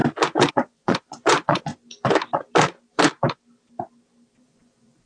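A quick, irregular run of sharp clicks and taps, about fifteen in three and a half seconds, then one softer tap about four seconds in. A faint steady hum runs underneath.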